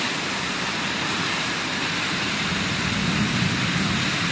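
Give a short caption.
Heavy rain pouring steadily onto trees and tall grass, an even hiss with no breaks.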